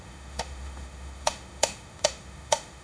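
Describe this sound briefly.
Comandante C40 hand coffee grinder's grind-adjustment knob being turned, about seven sharp clicks at uneven spacing, each click one step of grind-size setting.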